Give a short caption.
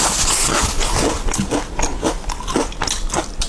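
Close-miked chewing of a crunchy baked biscuit.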